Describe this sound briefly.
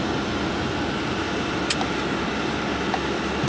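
Steady engine and road noise inside a moving car's cabin.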